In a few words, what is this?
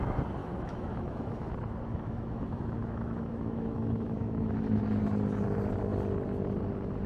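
engine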